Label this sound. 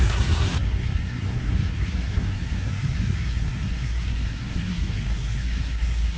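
fountain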